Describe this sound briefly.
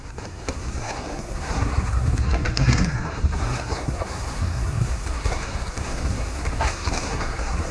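Mountain bike descending a rough dirt trail at speed: wind buffeting the GoPro Hero 5 microphone and tyres rumbling over the ground, with frequent sharp clicks and knocks as the bike rattles over bumps.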